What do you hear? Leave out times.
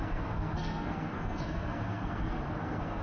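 Steady low background rumble with a faint hum, broken by a few faint clicks.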